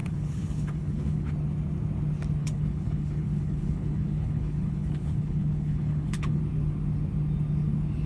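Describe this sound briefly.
Steady low drone heard inside the cabin of an Airbus A320-232 on the ground, with its IAE V2500 engines idling, and a constant low hum running through it. A few faint clicks from the cabin stand out here and there.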